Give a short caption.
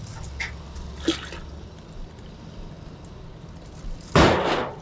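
Bowls, ladles and utensils clinking and knocking now and then as noodle soup is made and served. A low steady hum runs underneath.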